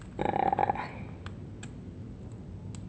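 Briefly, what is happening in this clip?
Mostly near silence, with faint scattered clicks and scratches of fingernails picking at the label that seals a small round wooden box, which is hard to open.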